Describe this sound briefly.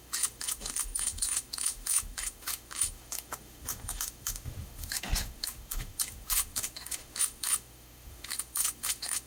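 Rapid light tapping on a small glass shot glass with a handle, done with gloved fingers.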